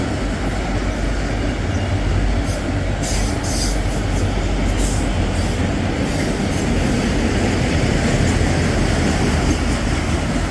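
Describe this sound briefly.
Freight train of autorack cars rolling past, its steel wheels rumbling on the rails with sharp clacks over the rail joints.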